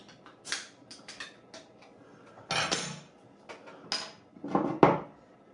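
Metal bottle opener clinking against a glass beer bottle and prying off its crown cap, a series of sharp clicks and clinks with short hissy bursts; near the end the beer is poured into a glass.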